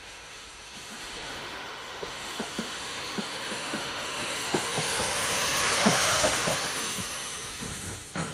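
Mountain bike riding down through dry fallen leaves, a rustling hiss that builds as it passes close by about five and a half seconds in and then fades, with scattered light knocks.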